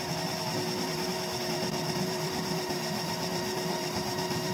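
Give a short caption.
ComMarker B4 fiber laser engraver rastering a dithered photo onto a metal card: a steady buzzing whine from the scanning head over a constant hiss.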